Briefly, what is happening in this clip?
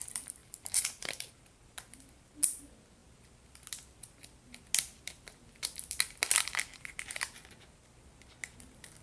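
Foil Pokémon TCG booster-pack wrapper crinkling and tearing as the pack is opened.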